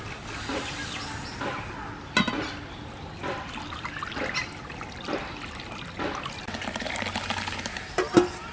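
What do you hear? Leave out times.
Metal kitchenware being handled: cooked lentils are poured and scraped from a metal pan into a steel bowl, water is poured from a steel jug into the pan, and a steel ladle stirs the dal and clinks against the bowl.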